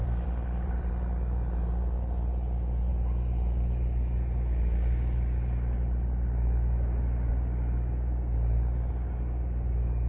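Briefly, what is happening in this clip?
A diesel engine running steadily, a deep, even low hum with no break.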